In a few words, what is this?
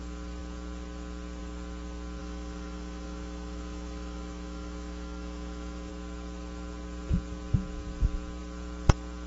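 mains hum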